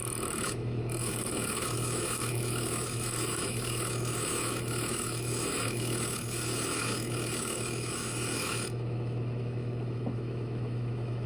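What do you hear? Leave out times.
A few light knocks.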